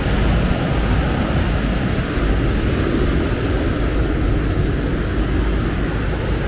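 Wind buffeting the microphone as a steady low rumble, with the wash of waves breaking on the shore.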